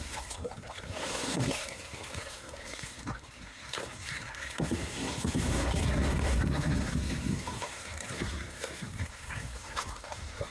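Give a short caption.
Kayak paddle strokes dipping and splashing in choppy open water, with water lapping at the hull. A few gusts of wind buffet the microphone.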